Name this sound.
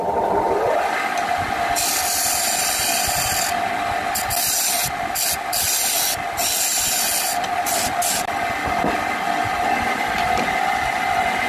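wood lathe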